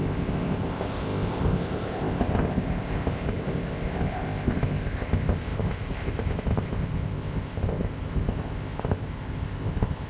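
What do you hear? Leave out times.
Stock 2019 Mazda MX-5 Miata's 2.0-litre four-cylinder engine driven hard on a race track, heard over heavy wind and road noise. Its pitch climbs slowly in several long pulls.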